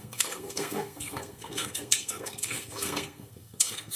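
Steel ladle scraping and tapping against an aluminium kadai while stirring thick, milky suji kheer, in irregular strokes.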